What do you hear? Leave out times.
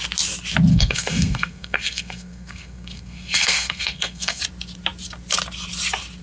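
A sheet of paper being folded and creased by hand, with irregular crinkles, rustles and small crackles as the layers are rolled over and pressed flat.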